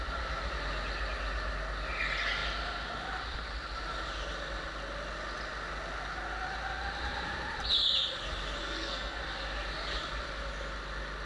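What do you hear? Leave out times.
Go-kart's engine running hard, its pitch rising and falling as it speeds up and slows through the corners.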